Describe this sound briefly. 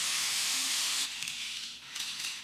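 N scale model steam train running on track: a steady hiss of wheels and motor that fades in and out.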